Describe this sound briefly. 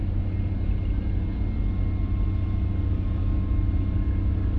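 Steady low rumble with a constant hum of a running engine, holding level throughout.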